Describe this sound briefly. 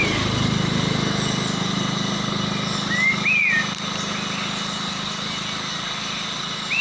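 Forest ambience: a bird calls in three short bouts of quick, downward-sweeping notes over a steady high insect drone.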